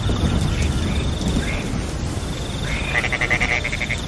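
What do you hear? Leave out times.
Frogs croaking in rapid pulsed calls over steady rain.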